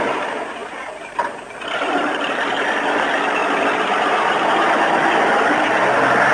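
Four-wheel-drive truck engine revving hard under load while the truck is stuck in deep mud. It eases off briefly about one and a half seconds in, then climbs again and holds at high revs.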